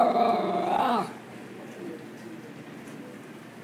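A schnauzer's long, drawn-out whining call while begging for food, held on one pitch, then dipping and stopping about a second in.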